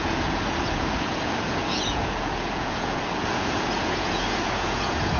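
Steady rushing outdoor noise of wind buffeting the microphone, with low gusty rumbles, likely mixed with water.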